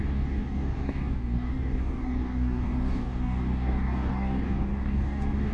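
BMW R1250 GS boxer-twin engine cruising steadily at about 35 mph, heard from the rider's seat, with a steady engine hum under heavy wind and road rumble on the microphone.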